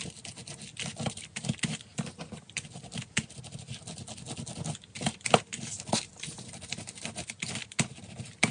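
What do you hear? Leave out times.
Small rubber hand roller rolling wet acrylic paint across paper, a faint, dense, irregular clicking.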